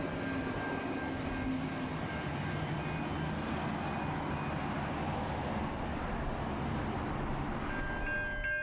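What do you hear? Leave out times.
Level crossing bells ring rapidly and steadily.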